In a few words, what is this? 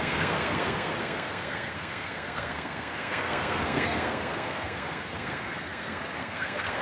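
waves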